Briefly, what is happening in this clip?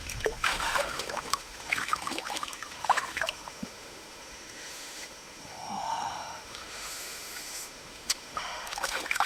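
Irregular splashing and trickling of water with handling clatter, under a faint steady high whine.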